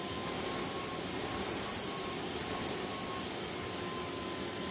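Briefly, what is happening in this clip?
Homemade gas turbine jet engine on a mobility scooter running steadily with a high whine.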